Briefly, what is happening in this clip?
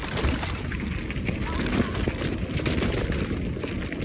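Wind buffeting the microphone over the rumble of mountain-bike tyres on a dirt trail, with frequent knocks and rattles from the bike.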